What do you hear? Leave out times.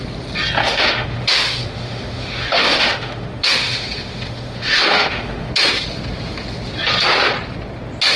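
Gravel being shovelled: a rattling scrape of stones.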